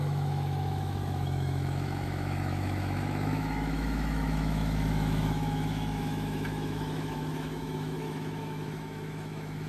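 John Deere tractor's diesel engine running steadily under load while pulling a disc harrow, its deep rumble swelling through the middle and easing off near the end.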